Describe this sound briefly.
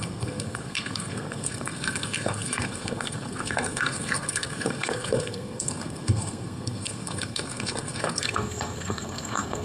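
Silicone spatula stirring a wet egg batter in a glass bowl.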